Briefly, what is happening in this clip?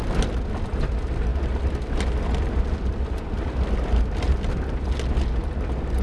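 Suzuki Jimny driving along a rough gravel track, heard from inside the cab: a steady deep rumble of engine, tyres and body, with frequent short knocks and rattles as it jolts over the uneven surface.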